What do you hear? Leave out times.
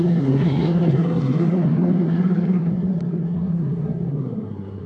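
Engine of a Glen-L Barrelback wooden runabout running at speed, with the hiss of water off the hull. It grows louder as the boat nears.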